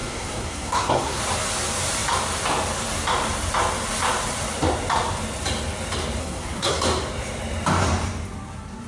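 Stir-frying in a wok: food sizzling over the burner while a metal utensil clanks sharply against the wok again and again, the loudest strike near the end. The sizzle drops away soon after that last strike.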